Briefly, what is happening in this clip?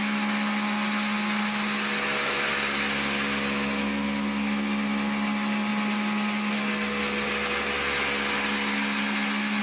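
CNC milling machine cutting a metal plate with an end mill under flood coolant.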